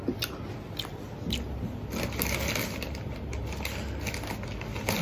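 Handling noise close to the microphone: soft rustling of a cotton sweatshirt with scattered light clicks and taps.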